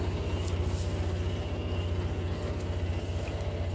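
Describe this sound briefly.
Engine of a Ranger side-by-side utility vehicle idling steadily, with scattered short rustles and clicks over it.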